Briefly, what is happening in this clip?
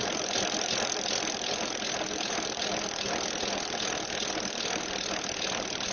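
Bicycle freewheel ratchet ticking rapidly and steadily as the wheel coasts, over a steady hiss.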